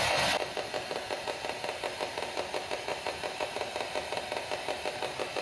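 Radio static from a spirit box sweeping through stations: loud hiss that cuts off abruptly under half a second in, then faint, even choppy pulses of static about five times a second.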